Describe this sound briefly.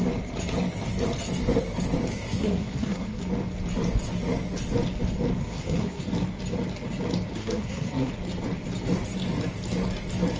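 Electric stone wet grinder running with a steady hum, its steel drum turning under the stone roller as it grinds thick ripe red chilli and tamarind chutney paste.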